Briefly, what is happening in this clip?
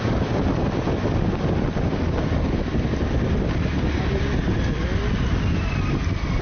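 Wind rushing over the microphone of a camera on a moving motorcycle, with the motorcycle engine running steadily and low underneath.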